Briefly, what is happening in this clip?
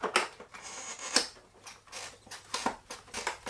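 Plastic clicks and knocks as the pump head of an Eheim Professional 3 canister filter is pressed onto the canister and locked down.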